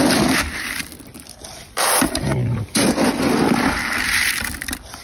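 Footsteps crunching and scraping through dry leaf litter and twigs in a few separate bursts, with a feed bucket being carried and handled.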